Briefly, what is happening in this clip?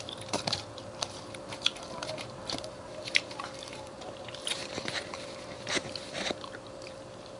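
Two people eating KFC french fries and fried food with their fingers: scattered close-up chewing, biting and light crunching.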